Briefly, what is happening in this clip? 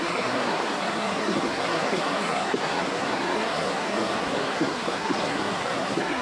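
Whitewater river rushing over rocky rapids, a steady, even rush of water.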